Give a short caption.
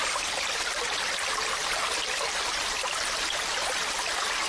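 Shallow water running over small pebbles: a steady babble with fine trickling and splashing throughout.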